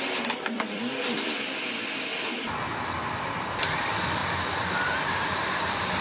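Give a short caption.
Hot air rework gun blowing steadily, a fan-driven rush of air, as it heats a circuit board to desolder a part.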